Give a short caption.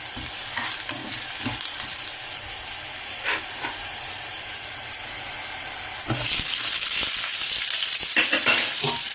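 Garlic sizzling gently in hot oil in a frying pan.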